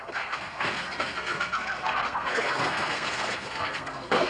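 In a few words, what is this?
chicken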